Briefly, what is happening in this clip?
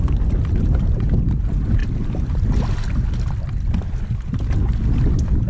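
Wind buffeting the microphone in a steady low rumble, over water sloshing against the hull of a personal watercraft. A few light knocks come from a rider climbing aboard from the water.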